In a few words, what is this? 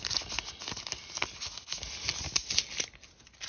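plastic bag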